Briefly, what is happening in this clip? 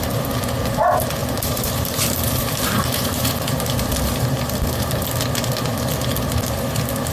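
Rice sizzling as it is stir-fried in a metal wok, with a wooden spatula scraping and knocking against the pan now and then.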